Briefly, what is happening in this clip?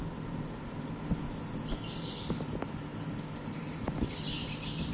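Daikin mini-split outdoor condenser unit running with a steady low hum. Over it, small birds chirp in several short bursts.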